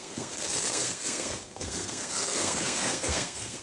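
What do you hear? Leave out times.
Plastic mailing bag rustling and crinkling in irregular bursts as a parcel is unpacked by hand.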